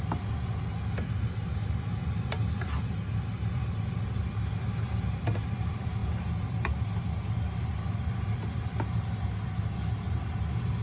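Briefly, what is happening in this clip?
Steady low hum under scattered clicks and taps of a wooden spatula against a frying pan as noodles are stir-fried.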